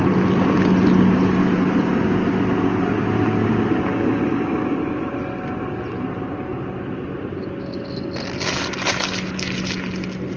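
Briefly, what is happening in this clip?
A motorboat passing on the river.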